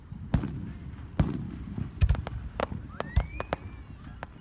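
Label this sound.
fireworks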